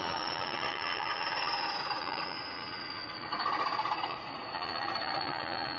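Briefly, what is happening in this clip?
Sound decoder of a model Class 20 diesel locomotive (Jamie Goodman sound file) playing through a double iPhone speaker.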